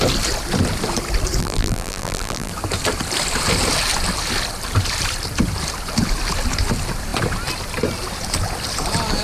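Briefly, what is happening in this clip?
Fast creek water rushing and splashing around a kayak, with irregular paddle splashes and wind rumbling on the microphone.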